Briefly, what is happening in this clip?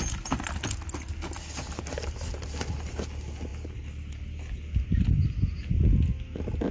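Saddled paint horse trotting around a round pen, its hooves beating on soft dirt.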